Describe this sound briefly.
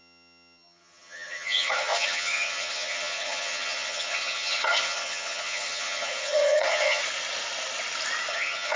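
Potato wedges deep-frying in hot oil in a saucepan.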